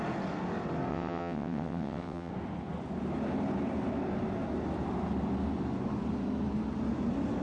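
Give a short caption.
A pack of BriSCA F1 stock cars' V8 engines running hard around the oval, loud and continuous, their pitch rising and falling as the cars accelerate and lift through the turns.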